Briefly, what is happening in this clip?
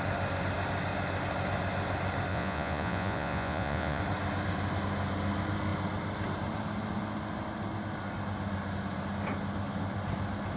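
Hitachi EX400LC-3 excavator's 305 hp Isuzu diesel engine running steadily under hydraulic load as the machine digs and swings, with a low, even engine drone.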